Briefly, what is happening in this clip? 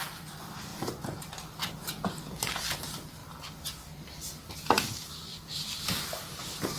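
A puppy scuffling and scrabbling on a wooden parquet floor as it plays at a person's socked feet: soft scratching and rustling, with a few sharper knocks.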